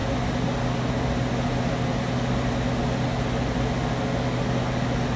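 Spirit box scanning through radio frequencies: a steady static hiss with a low hum underneath.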